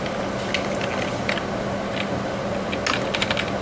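Typing on a computer keyboard: a couple of single keystrokes, then a quick run of keystrokes about two and a half seconds in.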